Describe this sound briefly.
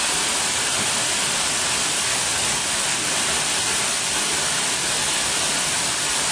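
Steady, high-pitched hiss from the cooling nozzles blowing on a friction stir welding tool as it runs along an aluminium seam. The noise is even, with no rhythm or tone.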